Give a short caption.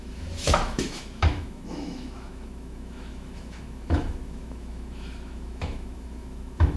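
Irregular heavy metal clunks and knocks from a 1950 LeBlond Regal lathe's carriage and apron being worked by hand, about half a dozen over a low steady hum.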